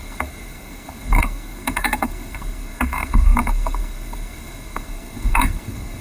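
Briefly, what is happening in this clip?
Tools working on a Suzuki Burgman 400's rear brake caliper: irregular small metallic clicks, taps and scrapes.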